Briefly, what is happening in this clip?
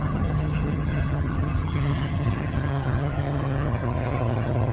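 Van's RV-12 light aircraft's Rotax 912 four-cylinder engine and propeller at takeoff power through the takeoff roll and climb-out.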